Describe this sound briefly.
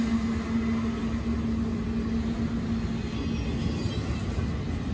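Double-stack intermodal freight cars rolling past on the rails, a steady rumble of wheels and cars that grows louder.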